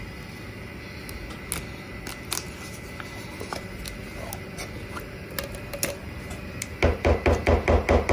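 Rubber spatula working cream of chicken soup out of a metal soup can: a few faint knocks, then, from about two seconds before the end, a quick run of loud scraping knocks against the can, about seven a second.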